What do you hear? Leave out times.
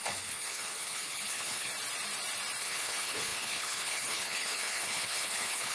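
Tomato and spice paste sizzling in hot oil in a pan as it is sautéed, a steady hiss that grows slightly louder.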